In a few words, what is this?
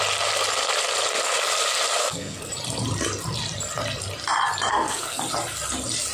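frying onions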